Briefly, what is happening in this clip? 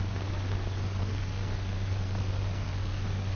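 Steady hiss and low hum of an old optical film soundtrack, with a few faint clicks.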